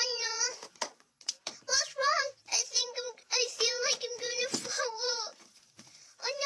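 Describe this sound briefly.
A girl's voice making wordless, wavering wails like a baby crying, several in a row.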